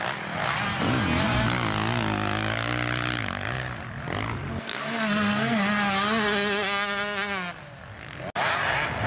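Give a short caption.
Motocross dirt bike engines revving as the bikes ride through the sand track, the engine pitch rising and falling with the throttle, with several passes by.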